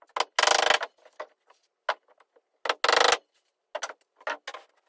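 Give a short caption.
Carpentry work on a timber wall frame: a stop-start run of short clatters, scrapes and knocks of wood and tools, broken by brief silences.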